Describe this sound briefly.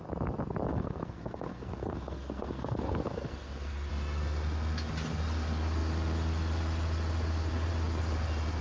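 A car driving slowly, wind buffeting the microphone through an open window.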